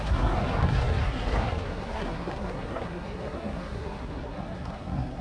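Small harbour waves washing and splashing over a rock ledge, with wind buffeting the microphone. The wash is loudest in the first second or so, then eases to a steadier, softer surge.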